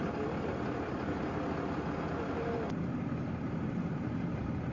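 Car engine idling steadily, a low, even hum. A faint hiss above it drops away about three seconds in.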